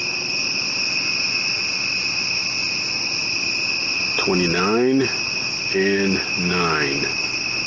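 Crickets trilling steadily outdoors at night, a continuous high-pitched chorus that never lets up.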